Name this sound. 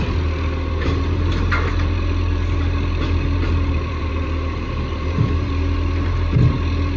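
garbage truck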